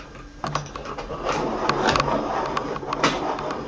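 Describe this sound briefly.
Wooden coloured pencils clicking and clattering against one another as they are sorted through to pick one out.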